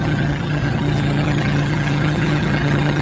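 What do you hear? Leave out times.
Kubota B2650 compact tractor's three-cylinder diesel engine idling steadily.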